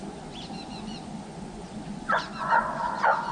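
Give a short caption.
Distant deer hounds baying as they run a deer: long drawn-out bawls.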